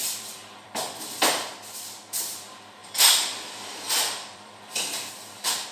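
Groceries being handled on a table: a string of short knocks and brief rustling hisses, spaced roughly a second apart, over a steady low hum.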